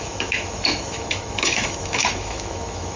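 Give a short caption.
A kitten's claws and paws scrabbling and tapping on a hard plastic laundry basket as it climbs over the rim and in and out. Irregular clicks and short scratchy flurries, with a few louder knocks of the basket.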